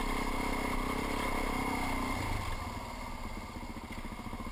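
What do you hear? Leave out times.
Dirt bike engine pulling steadily under throttle along a rough trail.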